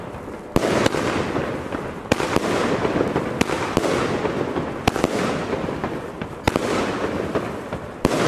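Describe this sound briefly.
Argento Opal 30 mm consumer firework battery firing shot after shot.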